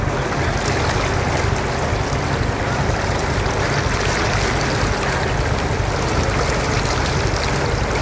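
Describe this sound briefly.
Steady engine rumble with water and wind noise from the small boat the recording is made on, cruising across the harbour.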